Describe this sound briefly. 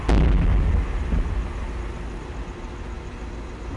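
Aerial firework shells bursting.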